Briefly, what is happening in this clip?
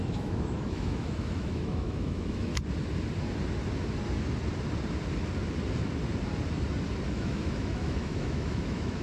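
Steady rush of river water pouring over a spillway, with wind on the microphone.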